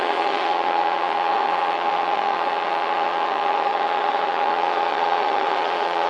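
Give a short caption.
Steady drone of a Cessna's piston engine and propeller in flight, heard inside the cockpit, holding one pitch throughout.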